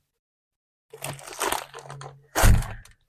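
Rustling and crinkling as things are handled inside a van, then a single loud thump a little before two and a half seconds in.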